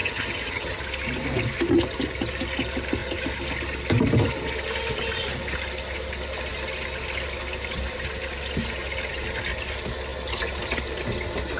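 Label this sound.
kitchen faucet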